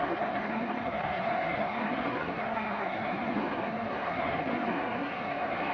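Engine of a DAF-cabbed "Black out" pulling truck idling steadily, with a steady whine over the running.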